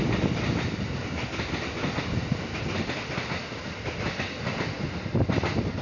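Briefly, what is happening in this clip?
Kintetsu 80000 series Hinotori limited-express train pulling away, its wheels clacking over rail joints and points.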